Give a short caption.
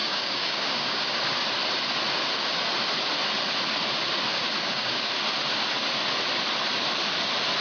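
Waterfall pouring down rock ledges into a pool, a steady rush of falling water.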